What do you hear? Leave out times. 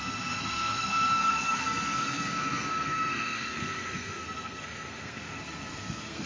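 Diesel-hydraulic railcar pulling away with a passenger train. The engine and transmission give a whine that climbs in pitch as it accelerates, over the rumble of coach wheels.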